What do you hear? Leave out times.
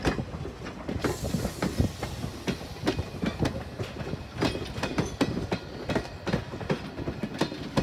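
Strasburg Rail Road passenger coaches rolling past, their wheels clicking over rail joints in an uneven clickety-clack over a steady rumble.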